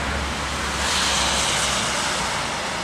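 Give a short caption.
ICE 3 high-speed electric train passing at speed.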